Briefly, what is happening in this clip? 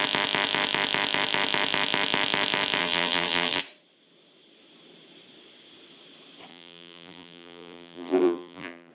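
AC pulse TIG welding arc on aluminium from a YesWelder TIG-250P ACDC inverter welder: a loud, even buzz with a fast regular pulsing.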